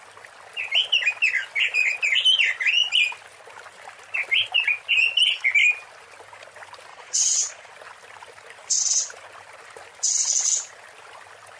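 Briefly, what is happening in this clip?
Female Pekin robin (red-billed leiothrix) calls, played as a lure for males.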